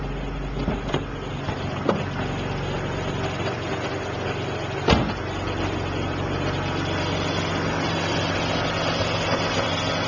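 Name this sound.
car engine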